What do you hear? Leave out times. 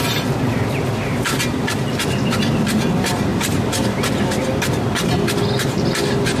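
A steel spade shovel working loose dirt into a fence post hole, breaking up clumps: many short, sharp clicks and scrapes of the blade against soil, over a steady low background noise.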